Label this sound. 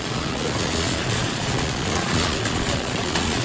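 store ambience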